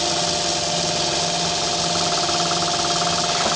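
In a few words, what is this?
lathe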